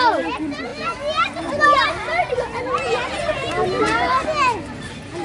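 Children playing in a playground, with high voices shouting and calling over one another.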